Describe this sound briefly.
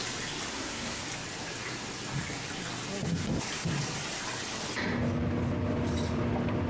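Kitchen food-prep sounds: running water with many clinks and knocks of utensils and containers.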